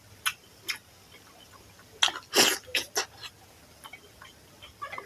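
Close-miked mouth sounds of eating by hand: a few wet lip smacks, then a loud cluster of short wet smacking and sucking noises about two seconds in.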